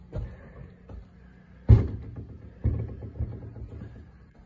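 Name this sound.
footsteps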